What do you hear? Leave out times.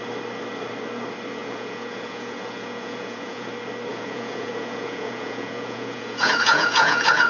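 Drill press with a 2¼-inch Lenox bi-metal hole saw.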